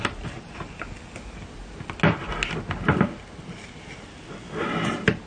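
A card tapping and scraping on a phone's cracked glass screen protector while it is being removed: a few sharp clicks about two to three seconds in, the first the loudest, then a short scrape around five seconds in ending in a click.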